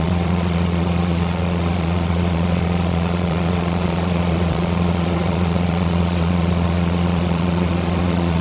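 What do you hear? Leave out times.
Cessna 150's Continental O-200 four-cylinder engine and propeller running steadily in flight, heard from inside the cabin as an even drone.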